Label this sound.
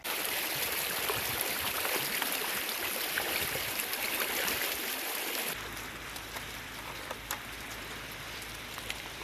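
flowing water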